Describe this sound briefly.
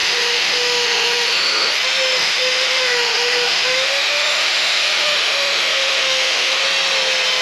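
Corded electric angle grinder grinding into a wooden log, its motor whine dipping and rising with the load.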